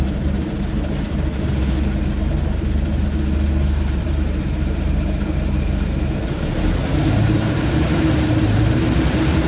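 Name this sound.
bus engine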